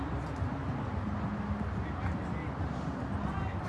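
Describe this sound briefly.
Indistinct voices of people talking in the background, over a steady low rumble, with a few small clicks and taps.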